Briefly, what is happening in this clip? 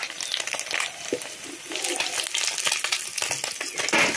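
Small fish sizzling in hot oil in an iron wok over a wood fire, with a metal spatula scraping and clicking as the fish are turned.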